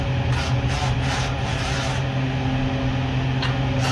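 A steady low electrical hum in a small room, with a few brief rustling, scraping handling noises in the first half and a faint click near the end.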